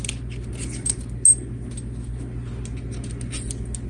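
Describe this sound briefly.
Light clicks and taps of a thin metal helicopter shaft and small tool parts being handled and fitted into a swash leveling tool.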